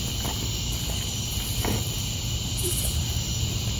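Night insects chirring steadily, with a couple of faint knocks.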